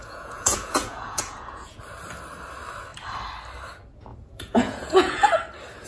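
Sucking and slurping of river snails being drawn out of their shells by mouth, a wheezy, breathy hiss, with three sharp clicks about half a second in. A louder burst of slurping about four and a half seconds in carries a brief voiced sound.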